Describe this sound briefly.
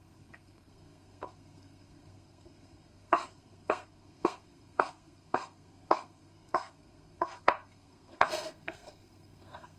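Kitchen knife dicing peeled eggs on a wooden cutting board: sharp knocks of the blade against the board.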